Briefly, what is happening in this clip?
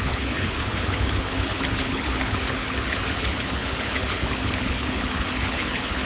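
Model train of flatcars loaded with highway trailers rolling past on track: a steady rattle of small metal wheels on rail with many fine clicks and a low rumble underneath.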